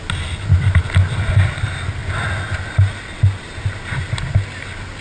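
Handling noise from a body-mounted camera as a street luge rider settles onto his board: scattered low thumps and a few sharp knocks over a faint hiss.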